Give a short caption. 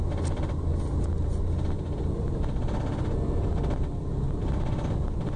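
Scania K410 coach's rear-mounted six-cylinder diesel engine running as the bus drives, its pitch rising and falling with throttle.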